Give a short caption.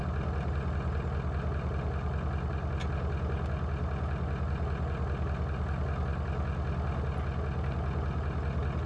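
Toyota LandCruiser 70 Series engine idling steadily, with a few faint clicks.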